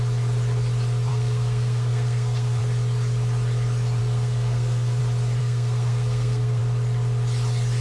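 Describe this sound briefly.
Steady low electrical hum over a faint hiss, with a few fainter steady higher tones.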